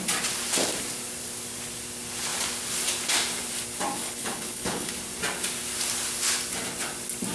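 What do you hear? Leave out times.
Plastic spreader dabbing and scraping short-strand fiberglass filler into the welded seams of a car's trunk floor pan: irregular soft scrapes and taps, with a steady hum underneath.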